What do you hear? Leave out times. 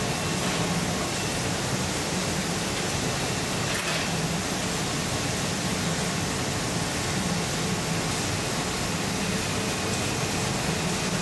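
Wohlenberg 137 paper-cutting line running: a loud, even hiss with a low hum underneath and a faint steady high whine.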